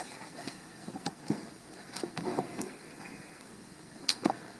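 Hands handling a wooden trading-card box and a sheet of paper: faint rustling with a few light clicks and taps, two close together about a second in and two more near the end.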